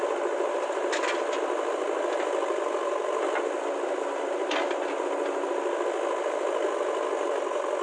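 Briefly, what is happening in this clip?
Heavy diesel machinery engine running steadily with a rattle, and a few sharp clanks.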